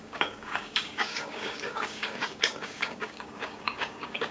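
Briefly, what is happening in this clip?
Close-up chewing of kimchi and rice: many short, wet, crunchy bites and smacks.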